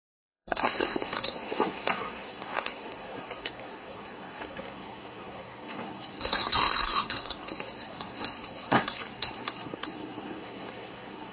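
Light clinks and clicks of small hard objects, scattered, with a dense flurry of clinking about six and a half seconds in and one sharper click near nine seconds, over a faint low hum.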